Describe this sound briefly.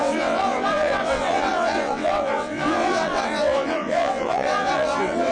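A man and a woman praying aloud at the same time, loud and unbroken, their voices overlapping.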